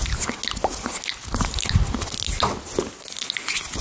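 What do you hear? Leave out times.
Close-miked ASMR mouth and hand sounds: a dense, irregular run of wet clicks and crackles right at the microphone, with no words.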